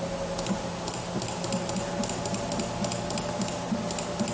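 Computer keyboard keys clicking lightly in irregular taps, a few a second, over a faint steady electrical hum.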